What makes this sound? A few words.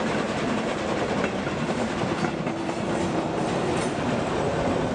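steam train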